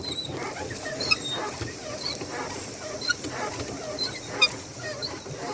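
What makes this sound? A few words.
pedal boat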